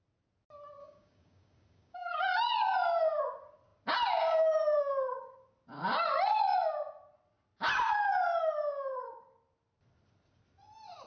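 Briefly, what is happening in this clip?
Miniature poodle howling, left home alone.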